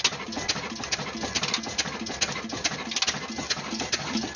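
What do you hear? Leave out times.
Old 22 hp diesel engine running steadily, driving a flour mill through its flywheel and a flat belt, with a rapid, regular knocking beat.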